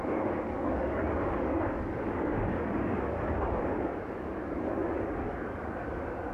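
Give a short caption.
Jet engines of a Boeing 777 airliner on the runway.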